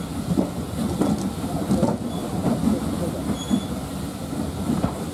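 Steam-hauled passenger train running, heard from an open carriage window: a steady rumble of the carriage wheels and the locomotive working, with a regular knock about every two-thirds of a second.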